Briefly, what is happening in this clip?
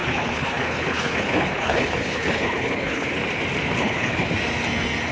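JCB 205 tracked excavator's diesel engine and hydraulics running steadily as it digs into loose soil, with a steady hum.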